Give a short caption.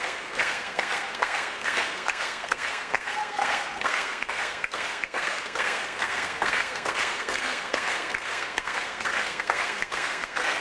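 Large theatre audience applauding steadily: many hands clapping at once, without a break.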